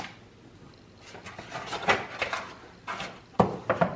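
Gift packaging being handled and opened: a run of short knocks, clicks and rustles, the sharpest about three and a half seconds in.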